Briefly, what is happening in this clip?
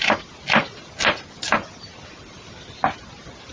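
Kitchen knife chopping green chili on a cutting board.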